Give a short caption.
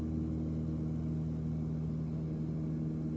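Propeller plane's engines and propellers droning steadily, heard from inside the cabin.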